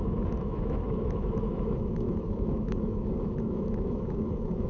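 Steady wind buffeting and road rumble on a bike-mounted camera's microphone as a road bike rides along at speed.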